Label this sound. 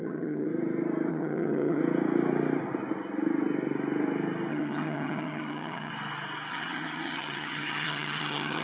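engine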